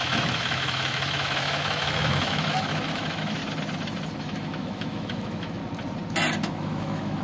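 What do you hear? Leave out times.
Heavy diesel engine running steadily, as on a backhoe loader or farm tractor.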